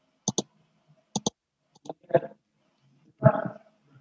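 Computer keyboard and mouse clicks, in two quick double clicks about a second apart and then a few fainter ones, followed by two short voice-like sounds, the last near the end being the loudest.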